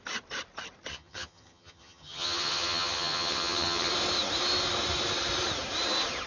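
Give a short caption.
Cordless drill with a nut-setter driving stainless roofing screws through rubber grommets into metal roofing to hold solar panel brackets. A short burst of motor.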